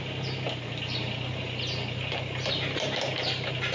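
Lovol FR18E2-U mini excavator's diesel engine running steadily under the boom and arm as they are swung by the hydraulics, with two sharp clicks about three seconds in.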